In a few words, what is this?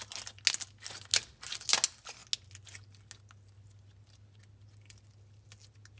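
slime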